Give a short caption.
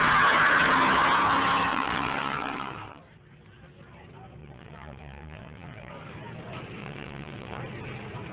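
A mud-bog truck's engine running loud and steady under load with a dense wash of noise, mixed with crowd voices.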